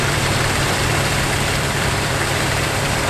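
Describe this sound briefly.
790 hp Fendt Ideal 10T combine running steadily under load while harvesting wheat: a continuous engine and machinery drone.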